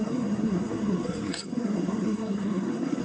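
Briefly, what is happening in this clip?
Gas-fired forge burner running with a steady rushing noise. Over it come a few metal clinks as a red-hot bar is worked in a vice and a wrench is fitted to twist it.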